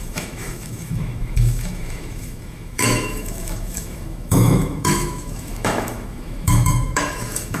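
Metal potato masher being pushed down into boiled potato in a glass bowl, its plate knocking and clinking against the glass. A few soft thuds come first; sharp clinks follow from about a third of the way in, the loudest near the middle.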